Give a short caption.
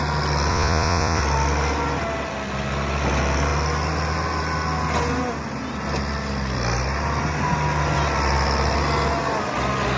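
Kubota M9540 tractor's diesel engine running under load as its front dozer blade pushes loose soil and rocks. The engine speed rises and falls over and over, with a couple of brief clanks.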